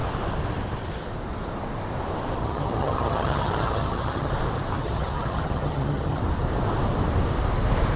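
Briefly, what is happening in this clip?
Ocean surf breaking against rocks and washing back, swelling and ebbing wave by wave.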